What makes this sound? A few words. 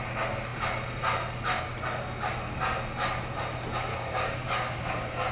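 model train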